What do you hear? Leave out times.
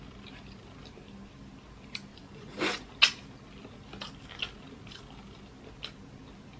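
Close-up eating sounds of sauce-coated crawfish: wet mouth smacks and scattered short clicks.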